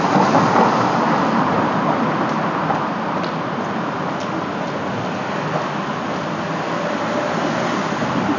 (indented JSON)
{
  "title": "Post Office near Market Street. - Alleyway Pulse",
  "date": "2010-09-16 18:05:00",
  "description": "Recorded on an Alleyway jsut next to a Post Office in Manchester Town Centre.",
  "latitude": "53.48",
  "longitude": "-2.24",
  "altitude": "56",
  "timezone": "Europe/London"
}